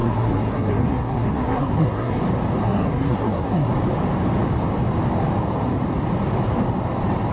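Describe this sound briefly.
Running noise of a JR East E721-0 series electric train heard from on board: a steady rumble of wheels on rail, with a faint steady whine from its Mitsubishi IGBT VVVF inverter and traction motors.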